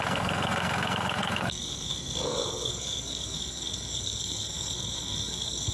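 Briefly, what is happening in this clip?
Miniature DIY toy tractor's small motor running steadily.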